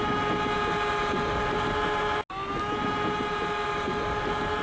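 Small quadcopter drone hovering overhead, its propellers giving a steady whine of several tones at once. The sound cuts out for an instant about halfway through, then carries on unchanged.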